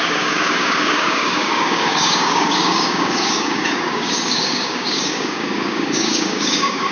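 Steady outdoor background noise with a low hum, joined from about one and a half seconds in by a series of short, high chirps.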